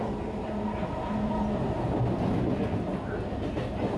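Kawasaki Heavy Industries C151 metro train running at speed, heard from inside the car: a steady rumble of wheels on the rails with a steady traction-motor tone.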